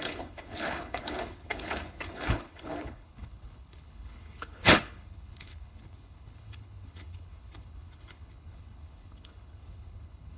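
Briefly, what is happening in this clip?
Clicks, knocks and short metal rattles of a three-jaw lathe chuck being unscrewed from the Logan 10" lathe's threaded spindle nose and lifted off.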